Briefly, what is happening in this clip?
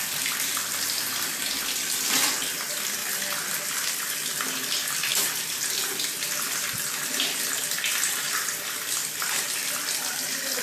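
Water running steadily from a tap in a tiled bathroom, with a few short clicks and knocks over it.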